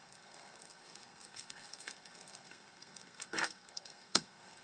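Utility knife blade scraping and cutting at the foil shielding of a coaxial security-camera cable. Faint scratching and rustling, with a louder scrape about three and a half seconds in and a sharp click just after.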